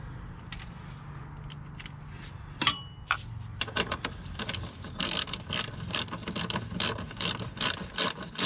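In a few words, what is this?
ratchet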